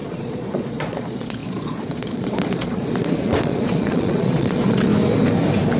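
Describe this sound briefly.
Clinks and knocks of kitchen utensils and dishes being handled.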